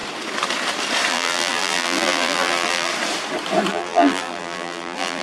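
Dry leaf litter rustling and crackling, loudest about one and a half seconds in, then a couple of short low calls about three and a half seconds in.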